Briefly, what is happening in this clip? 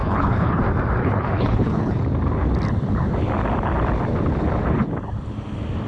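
Wind buffeting the camera's microphone, mixed with the rushing hiss of spray off a water ski cutting across a boat's wake.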